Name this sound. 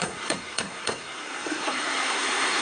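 hammer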